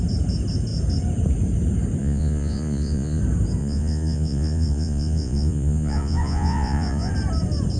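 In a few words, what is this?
insects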